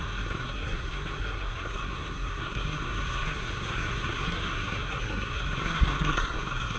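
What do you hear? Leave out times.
KTM 390 Duke's single-cylinder engine running steadily at low speed over a rough gravel track, with rattling from the bike over the bumps and a few sharper knocks.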